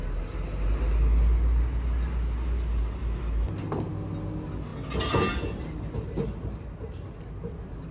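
Truck engine running with a deep rumble that rises and holds for about four seconds, then drops back, as it drives a truck-mounted crane hoisting a truck front axle on a chain. A brief sharp noise comes about two-thirds of the way in.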